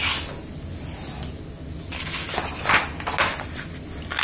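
A sheet of paper rustling as it is folded in half by hand and the fold pressed flat, with a few sharp crinkles about three seconds in and a louder rustle near the end.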